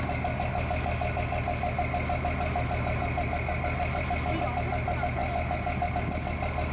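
Boat engine idling steadily, with a rapid, even pulsing beat of about five a second.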